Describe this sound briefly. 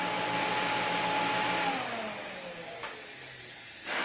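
TIG welding arc from a Miller Dynasty 350 on stainless tubing, running at a set current as a steady hiss with a steady whine.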